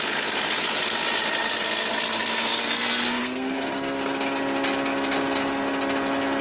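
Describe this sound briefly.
Sawmill band saw running with a steady, many-toned hum that sags briefly in pitch a few times as it takes load, with short, harsh bursts of cutting noise as planks are fed through the blade.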